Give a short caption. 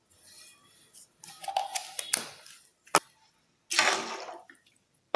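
Metal ladle stirring a thin curry in a metal pan.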